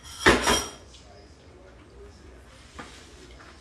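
Kitchenware clattering as it is handled: one loud clatter about half a second in, then quieter handling and a light knock about three seconds in.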